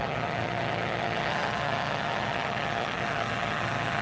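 Hot air balloon inflator fan running steadily at full speed, a dense droning hum with a low rumble, blowing cold air into the envelope laid out on the ground.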